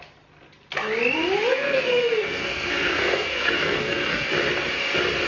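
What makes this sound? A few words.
hand mixer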